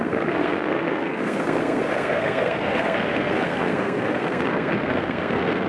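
Bow wave rushing and splashing along a sailing yacht's hull under way, a steady loud noise of water mixed with wind buffeting the microphone.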